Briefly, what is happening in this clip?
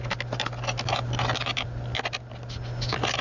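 A hand tool cutting through the thin steel lid seam of a sealed ammunition spam can.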